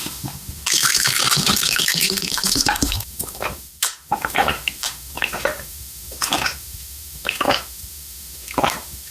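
A tissue rustles loudly against the mouth for about two seconds, then a person drinks an iced drink from a glass in a series of separate gulps and swallows, roughly one a second, picked up by a close microphone.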